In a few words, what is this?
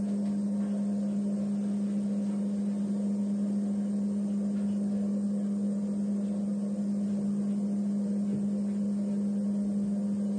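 machine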